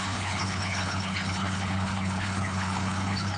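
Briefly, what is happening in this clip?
Crawler bulldozer's diesel engine running steadily while the machine pushes and levels earth.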